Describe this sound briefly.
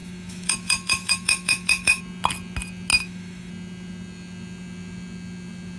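Glass clinking.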